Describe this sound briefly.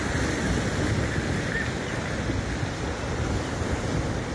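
Surf breaking and washing over a rocky shore in repeated surges, with wind gusting over the microphone.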